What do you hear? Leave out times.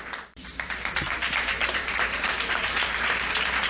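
Audience applauding steadily.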